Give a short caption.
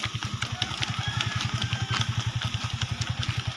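A motorcycle engine running steadily at low speed.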